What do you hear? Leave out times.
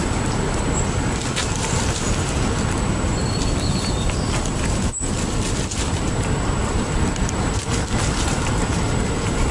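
A steady rushing noise with faint crackling taps of wild turkeys pecking birdseed off pavement, and a few faint bird chirps.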